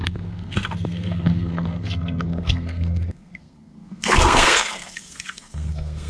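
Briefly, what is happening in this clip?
Water splashing and sloshing as a caught peacock bass is handled at the side of a kayak, over a steady low hum.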